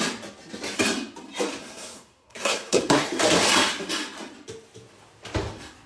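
Stacked stainless steel mixing bowls clattering and scraping against each other as one is pulled from the pile, with a dull thump near the end.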